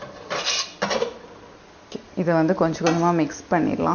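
A metal spatula scrapes and clinks against a metal kadai in two short bursts in the first second or so, scooping out stir-fried vegetables; a voice follows in the second half.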